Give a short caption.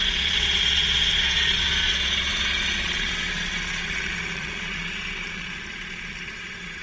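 Kioti CK3510 tractor's three-cylinder diesel engine running steadily while it pushes snow.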